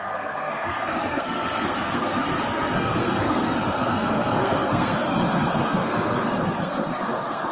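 Steady rushing noise of wind buffeting the microphone, with surf in the background.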